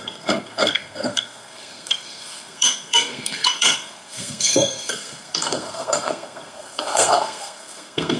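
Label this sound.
nut and bolt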